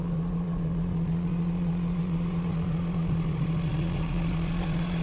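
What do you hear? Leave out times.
Shuttle bus engine idling: a loud, steady low hum that holds an even pitch.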